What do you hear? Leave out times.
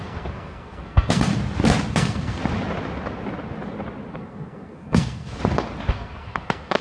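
Aerial firework shells bursting one after another as loud bangs, each trailing off in an echo.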